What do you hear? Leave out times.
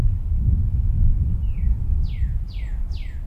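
Wild birds chirping and calling outdoors.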